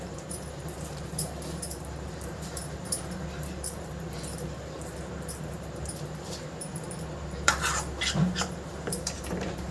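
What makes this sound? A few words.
spoon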